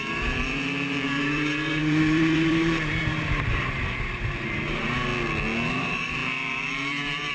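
Racing quad engines on a dirt track, heard close up from the rider's own quad: the engine pitch climbs, falls and climbs again as the throttle is worked through the corners, under a steady rushing noise. Near the end the engine note drops briefly, then a run of heavy low thumps follows.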